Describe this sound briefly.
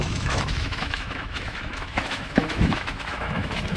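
Trail ride on a dirt trail: a steady rumble of wind on the microphone with scattered sharp clicks and knocks from the tyres and the bike.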